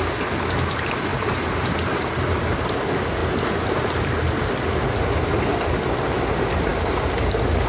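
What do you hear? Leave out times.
Steady rain: an even hiss with many small, quick drop ticks throughout.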